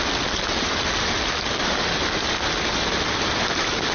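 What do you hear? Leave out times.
Steady rain falling, with scattered sharper ticks of individual drops hitting.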